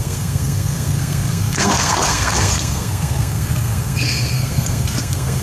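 A splash in shallow muddy water about two seconds in, lasting about a second, as a young macaque drops off a stone block into the floodwater. A short high chirp follows about four seconds in.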